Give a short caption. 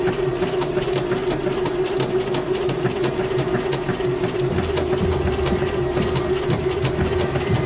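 Singer Confidence 7640 computerized sewing machine running steadily: an even motor hum with rapid ticking of the needle mechanism.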